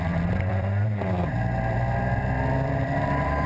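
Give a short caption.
Small two-stroke Babetta moped engine running under way, its note rising and falling with the throttle.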